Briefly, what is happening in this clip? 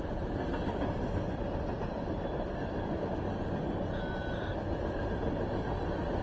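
Loaded coal hopper cars of a freight train rolling steadily past, steel wheels on rail making a continuous loud noise.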